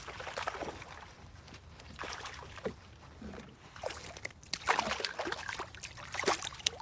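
A small hooked bass splashing and thrashing at the water's surface as it is reeled in, in a string of irregular splashes and sloshes, then lifted out dripping.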